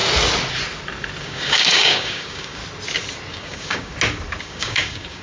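Curtains swished open along their rail, a louder swish about one and a half seconds in, then two sharp clicks from a glass balcony door's latch and handle.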